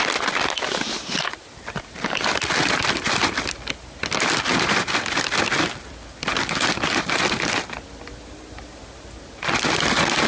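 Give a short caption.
Snow crunching and crinkling.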